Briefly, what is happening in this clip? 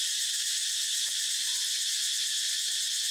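Steady, high-pitched insect chorus shrilling without a break, typical of a tropical forest.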